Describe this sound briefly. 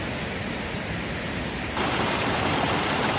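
Mountain stream rushing over rocks.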